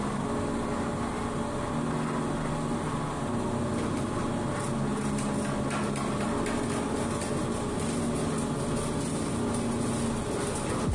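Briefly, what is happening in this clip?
Twin-arm dough kneading machine running, its arms churning a batch of flour dough in a steel bowl: a steady mechanical noise with occasional knocks.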